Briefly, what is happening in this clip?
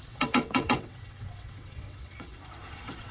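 Wooden spatula stirring food frying in a nonstick wok.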